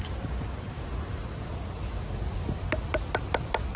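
Steady high buzz of insects, then from about three seconds in a quick run of light taps, about five a second, of a wooden baton on the back of a Condor Swamp Romper knife stuck in a piece of maple, knocking the blade level again after it went crooked on a knot.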